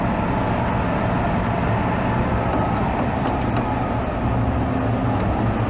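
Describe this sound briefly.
Inside an MTR M-train car running.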